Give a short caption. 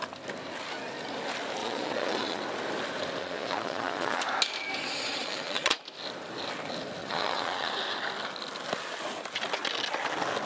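Skateboard wheels rolling on asphalt, a steady rumble that rises and falls, broken now and then by sharp clacks of the board.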